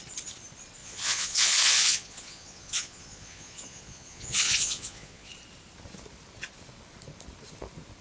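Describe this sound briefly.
Dry rustling and crunching in several short bursts.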